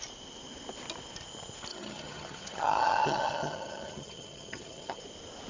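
Crickets and other night insects calling steadily: a high chirp repeating about three times a second over a steady high drone. About two and a half seconds in, a brief louder rustling noise rises over them.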